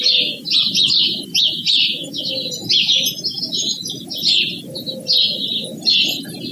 Suchohrdly u Miroslavi, Suchohrdly u Miroslavi, Česko - Garden sounds
It was quite windy, but given the fact I found a place to hide, it is not really recognizable on the recording. You can mostly hear birds chirping and then in the background a car passing by.